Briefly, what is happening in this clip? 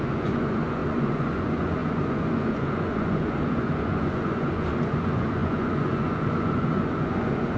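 Trolza-5265.00 Megapolis electric trolleybus on the move, heard from inside the passenger cabin: a steady running noise from the vehicle and the road.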